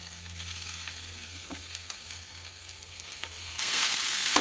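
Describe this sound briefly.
Cooked rice sizzling as it is stir-fried in a hot steel kadai with spiced vegetables, a steel spatula scraping and tossing it against the pan now and then.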